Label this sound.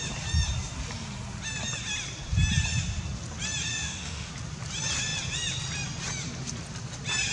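poultry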